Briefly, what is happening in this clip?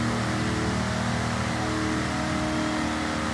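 Lifted mud truck's engine running hard at high revs, held nearly steady in pitch, as the truck drives through a deep mud pit under heavy load.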